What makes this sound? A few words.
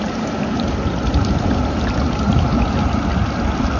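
running water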